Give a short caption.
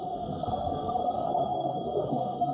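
Underwater sound picked up by a camera in its housing: a steady, muffled gurgling and crackling water noise with faint steady high tones over it.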